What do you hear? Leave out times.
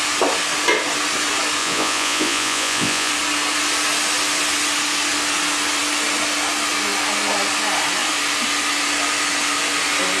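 Hair dryer blowing steadily.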